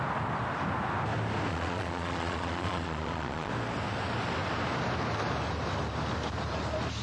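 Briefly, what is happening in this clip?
A car's engine and road noise as it drives up.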